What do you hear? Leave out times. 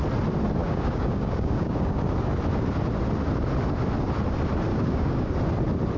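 Steady road and wind noise of a car cruising on a highway, an even low rush with no changes.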